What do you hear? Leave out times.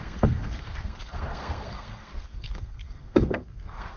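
Wind rumbling on the microphone and water noise on a small fishing boat at sea, broken by a few sharp knocks.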